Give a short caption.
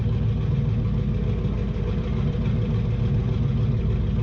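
Twin-turbo big-block Chevy V8 idling steadily, heard from inside the truck's cab, with no revving.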